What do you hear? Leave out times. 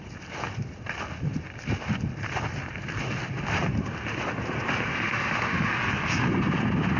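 Wind buffeting the microphone in irregular gusts, with scuffing footsteps through wet grass and slushy snow.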